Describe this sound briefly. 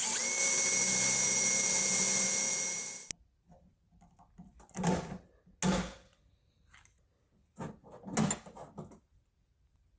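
Cordless drill running at a steady pitch, drilling pilot holes through quarter-panel sheet metal for pop rivets.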